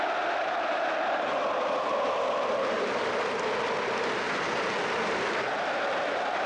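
A large crowd of football supporters chanting and singing together in a stadium stand: a dense, steady wall of massed voices.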